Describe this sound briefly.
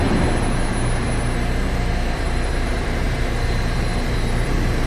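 Steady low hum of a MARTA subway train standing at the platform.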